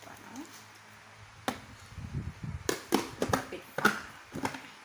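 A clear plastic lid being pressed and snapped onto a plastic mixing bowl: one sharp click about one and a half seconds in, then a run of hard plastic clicks and knocks through the second half.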